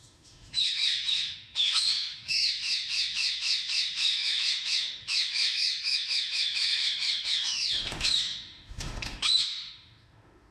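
Rose-ringed parakeet screeching: a long run of harsh, rapidly repeated calls, about four or five a second, starting about half a second in and stopping about nine and a half seconds in. Two low thuds come near the end of the run.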